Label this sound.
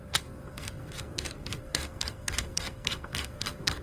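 airsoft gun parts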